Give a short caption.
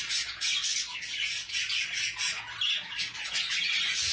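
Budgerigars chattering: a dense, unbroken stream of quick chirps and warbles.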